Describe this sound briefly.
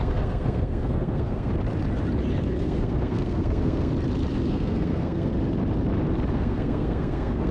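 Racing kart engine running hard, heard from a camera mounted on the kart. The engine note rises and falls with the throttle through the corners, with wind buffeting the microphone.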